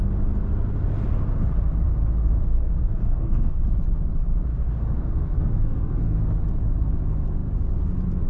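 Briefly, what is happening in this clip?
Diesel engine and road noise heard from inside the cab of a Mercedes-Benz Sprinter van driving through town. The steady low engine hum shifts in pitch a few times as the van changes speed.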